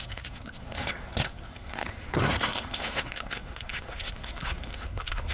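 Close crackling, crunching and clicking of ice and snow, with two louder knocks about one and two seconds in, as a just-caught roach is swung out of an ice-fishing hole and handled on the ice.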